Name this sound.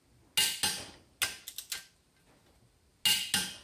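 torque wrench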